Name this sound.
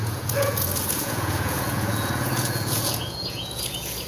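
dog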